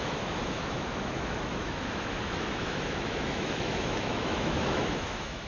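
Ocean surf washing up onto the beach, a steady rushing noise that swells to its loudest about five seconds in and then eases off.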